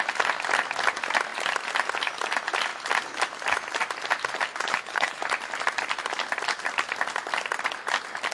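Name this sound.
applause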